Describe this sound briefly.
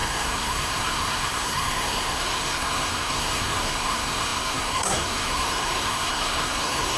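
Heat gun blowing steadily: a constant rush of air with a faint steady tone from its fan motor. It is heating a steel part to loosen a tight pin.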